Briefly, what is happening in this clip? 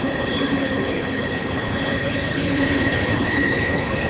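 Freight train's container flatcars rolling past with a steady rumble and clatter of wheels on rail.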